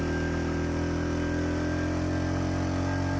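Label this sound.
vehicle engine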